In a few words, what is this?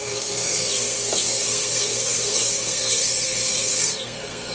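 wood sanding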